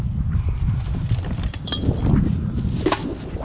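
Footsteps on dry leaves, pine needles and twigs on a forest floor, irregular steps, over a steady low rumble of wind on the microphone.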